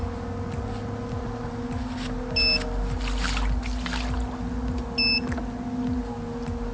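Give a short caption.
Electric motors of a radio-controlled carp bait boat running with a steady hum.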